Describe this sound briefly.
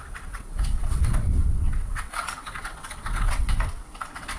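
Typing on a computer keyboard: irregular key clicks as a command line is edited.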